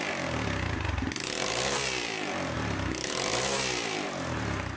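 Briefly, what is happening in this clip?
Honda Grom's 125 cc single-cylinder engine, standing still, through an OVER Racing TT-Formula RS full-titanium exhaust: idling with several short throttle blips.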